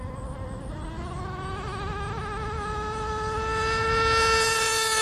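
Nitro RC racing rigger boat's CMB .91 two-stroke glow engine buzzing at a high pitch at speed, growing steadily louder as the boat approaches, its pitch rising slightly.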